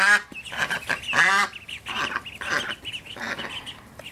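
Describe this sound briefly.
Ducks calling: half-grown ducklings with an adult duck.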